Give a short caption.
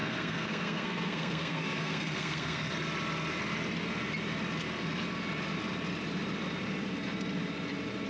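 Kioti NS6010 tractor's diesel engine running steadily.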